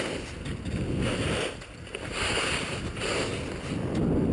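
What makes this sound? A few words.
wind noise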